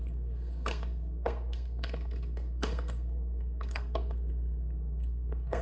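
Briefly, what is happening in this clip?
Drinking from a thin plastic water bottle: irregular short crackles and clicks of the plastic and of swallowing, over a steady low hum.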